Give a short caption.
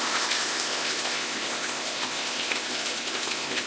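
Heavy rain falling steadily.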